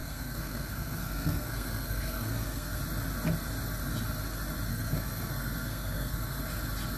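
Steady low rushing noise of a gas stove heating a pot of water, with a few faint soft plops as balls of glutinous rice dough are dropped into the water.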